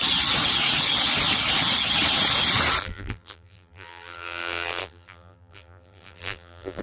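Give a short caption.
Cordless drill boring into a log with a spade bit on an extension.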